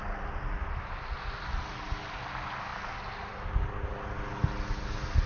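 Steady rush of interstate highway traffic, with a faint low steady hum and irregular wind buffeting on the microphone.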